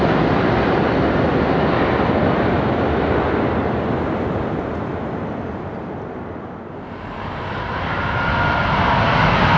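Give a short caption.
Airbus A380 four-engine jet noise during a takeoff climb-out: a steady loud roar that slowly fades.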